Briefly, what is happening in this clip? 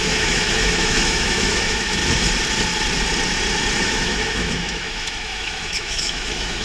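Rental kart's engine running at race speed, heard through a camera mounted on the kart, as a constant rattling mechanical buzz with the engine note rising and falling a little.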